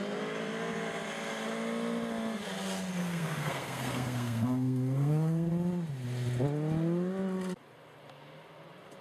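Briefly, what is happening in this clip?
Rally car engine revving hard and falling away through gear changes, with several quick rising revs in a row.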